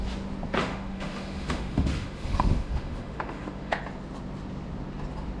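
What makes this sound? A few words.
handling noise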